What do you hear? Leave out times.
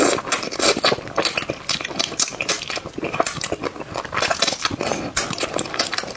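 Close-miked wet eating of a whole braised fish in sauce: chewing, lip smacks and small clicks.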